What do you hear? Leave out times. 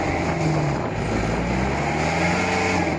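Mahindra Major jeep's diesel engine revving up and down over and over as it strains to pull out of a deep mud hole while being pushed.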